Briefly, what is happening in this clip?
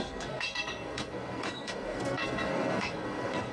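Blacksmiths hand-forging red-hot iron on an anvil.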